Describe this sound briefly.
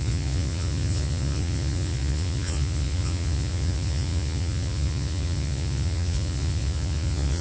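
A steady low hum, with a few isolated sharp clicks over it.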